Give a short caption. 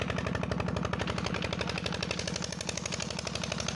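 Diesel engine running steadily close by, with a fast, even knocking beat.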